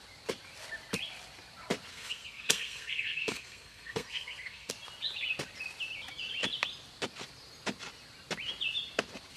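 A wooden digging stick jabbing into loose earth over and over, about one and a half strikes a second, while birds chirp.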